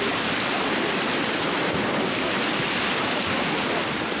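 Baltic Sea surf washing onto the shore: a steady, even rush of breaking waves that swells slightly about a second in.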